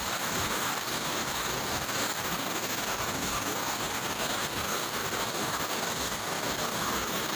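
Steady rush of water from a tiered waterfall cascading over rock ledges into pools.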